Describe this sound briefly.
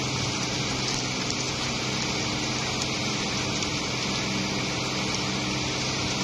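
Concrete mixer truck's engine running steadily while its drum turns and discharges concrete down the chute.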